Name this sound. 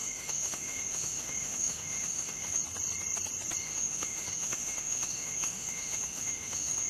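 insects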